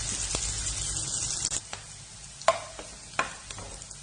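Chopped onions and cumin seeds sizzling in hot oil in a non-stick frying pan, the sizzle fading a little before halfway. In the second half a spatula clicks against the pan three times as the onions are stirred.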